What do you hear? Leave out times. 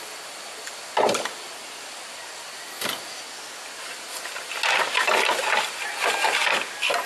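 Bamboo being struck with a hand tool: a couple of separate sharp wooden knocks.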